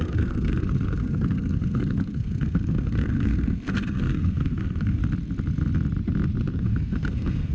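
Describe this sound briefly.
A mountain bike on Maxxis Ardent knobby tyres rolls over a dry dirt trail, heard from a handlebar-mounted camera. A steady, loud rumble of tyre noise and wind on the microphone carries frequent small knocks and rattles from bumps.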